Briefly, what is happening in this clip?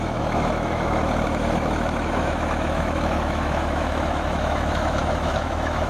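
Diesel tractor engine running steadily under load as it pulls a Jadhao Layland rotavator (rotary tiller), with the blades churning through dry soil.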